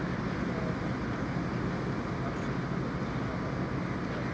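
Boat engine running steadily, a constant low drone heard from aboard, with the hiss of water and wind.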